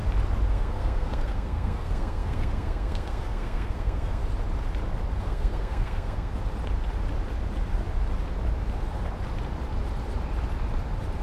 George St, Reading, UK - Walk across Caversham Weir to Reading Bridge
A saunter across Caversham weir and lock, then along the towpath and ending on Reading Bridge (location marked on map). Recorded using a spaced pair of Sennheiser 8020s and a SD MixPre6.
18 September, 12:35